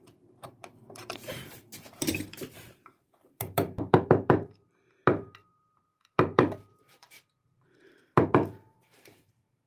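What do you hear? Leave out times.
Hand chisel and gouge cutting into a carved wood panel: a run of short scraping cuts and clicks as the steel edge shears chips out.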